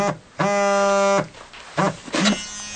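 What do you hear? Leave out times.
Mobile phone ringing.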